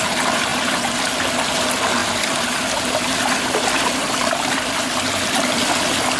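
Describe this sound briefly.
Muddy water swirling into a whirlpool and draining down its central hole: a steady rush of water with scattered small splashes, over a faint steady hum.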